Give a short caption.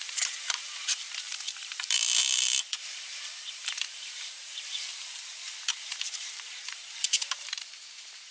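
Foundry sand being worked in a wooden molding flask.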